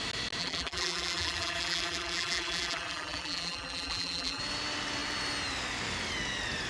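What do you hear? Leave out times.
Cordless drill boring out the wheel stud through an over-torqued, seized lug nut, its motor whine rising and falling in pitch as the bit loads up in the steel.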